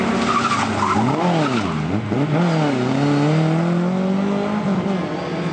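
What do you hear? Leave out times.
A Lada saloon rally car's four-cylinder engine revving hard on a stage.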